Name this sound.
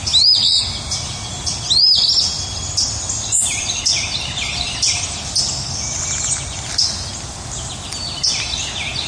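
bird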